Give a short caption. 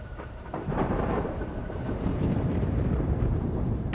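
Film soundtrack of a stormy night.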